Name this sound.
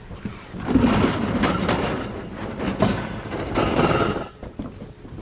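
hammock stand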